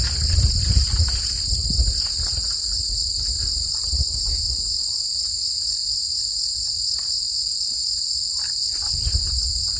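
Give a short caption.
Steady high-pitched chorus of crickets trilling without a break.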